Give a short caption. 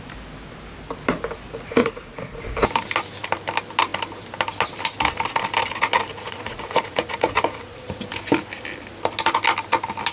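Hard plastic parts of a Dyson DC62 cyclone assembly being handled and worked apart by hand: irregular clicks, taps and scraping.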